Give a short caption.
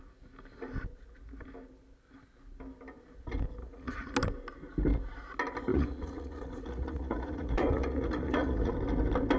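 Irregular clacks and bumps from a bicycle ride, picked up through a sealed waterproof camera case.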